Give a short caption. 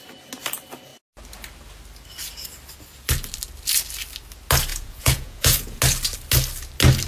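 Hands squeezing and kneading slime packed with foam beads, the beads crackling and popping in quick, irregular clicks.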